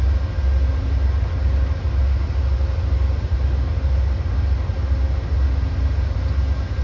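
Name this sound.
train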